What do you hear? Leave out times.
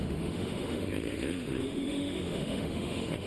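Honda CRF250 motocross bike's single-cylinder four-stroke engine running hard under the rider, its pitch rising and falling as the throttle opens and closes and gears change.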